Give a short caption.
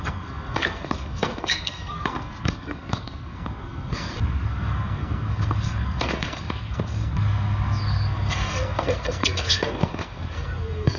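Tennis balls struck by rackets and bouncing on a hard court during rallies: a series of sharp pops at irregular intervals.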